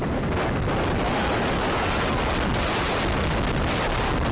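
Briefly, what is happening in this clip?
Heavy wind buffeting the microphone mixed with the rumble of a wooden roller coaster train running on its track at speed. Faint rider screams come through the noise a couple of times.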